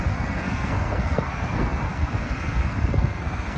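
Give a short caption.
Military helicopter running: a loud, steady rush of turbine and rotor noise with an uneven low rumble.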